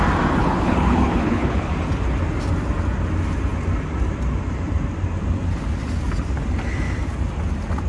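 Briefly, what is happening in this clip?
Road traffic: a car passes.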